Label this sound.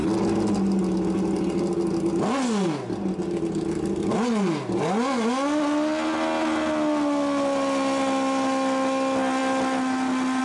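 motorcycle engine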